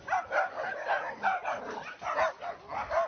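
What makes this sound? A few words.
dog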